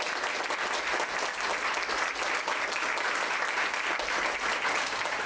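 Audience applauding: many hands clapping at once in a dense, steady clatter.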